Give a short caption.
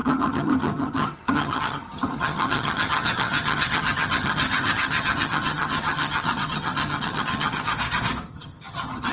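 An electric power tool's motor runs with a steady whine.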